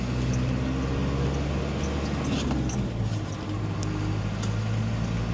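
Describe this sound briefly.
Steady low engine drone and road noise inside a moving vehicle's cabin, with faint voices talking in the background.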